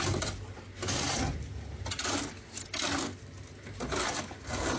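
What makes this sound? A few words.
shovel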